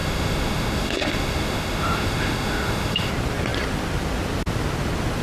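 A pitched baseball popping into a catcher's mitt: one sharp pop about a second in, followed by a couple of faint clicks.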